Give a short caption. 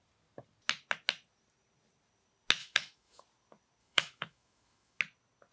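Sharp, irregular wooden knocks, some in quick pairs: a hammer tapping round log-slice pavers into place on the ground.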